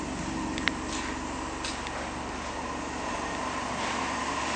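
Steady motor drone with a low hum from water-removal equipment running to pump floodwater out of a basement through a hose, with a couple of faint clicks.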